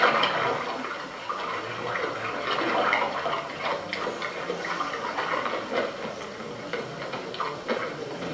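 Water splashing and sloshing in short, irregular bursts.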